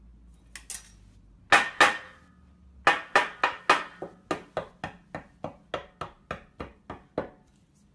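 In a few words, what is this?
knife chopping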